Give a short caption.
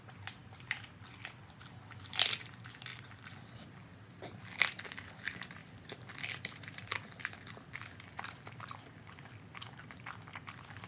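Pit bull chewing half a raw chicken, crunching through the bones with frequent wet chomps and sharp cracks.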